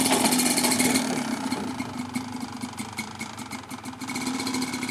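Dirt bike engine running as the bike is ridden up a ramp into a trailer: louder for the first second or so, then easing off to a steady idle.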